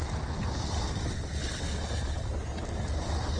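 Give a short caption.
Wind buffeting the microphone aboard a sportfishing boat at sea, over a steady low rumble and the rush of water.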